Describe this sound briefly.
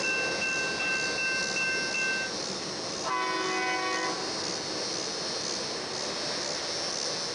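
The tail end of a freight train rolls past, its wheels clacking in a steady rhythm under a high squeal.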